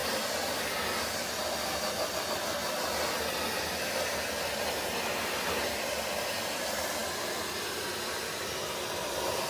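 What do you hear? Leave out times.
Vacuum cleaner running steadily, air rushing through its hose and nozzle as the nozzle is moved over a tiled floor.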